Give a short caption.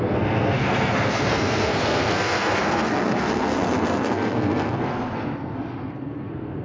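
Jet engine roar from USAF Thunderbirds F-16s flying past.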